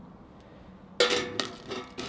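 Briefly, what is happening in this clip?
Metal cookware and utensils clinking and knocking as food is served onto plates.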